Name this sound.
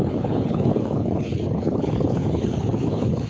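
surf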